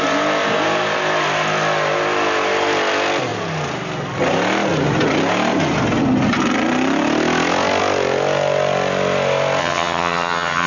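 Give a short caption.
Lifted mud trucks on tractor tires running hard through a mud pit, engines revving high with the pitch swinging up and down repeatedly.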